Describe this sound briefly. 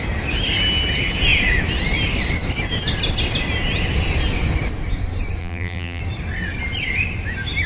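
Birds chirping.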